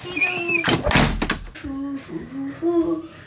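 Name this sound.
door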